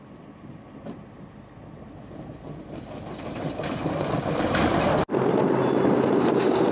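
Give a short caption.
Electric off-road race car driving fast over desert dirt: the rush of tyres and flung gravel with no engine note, growing steadily louder as it approaches.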